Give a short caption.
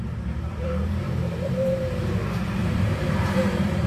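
Birds calling over a low steady rumble.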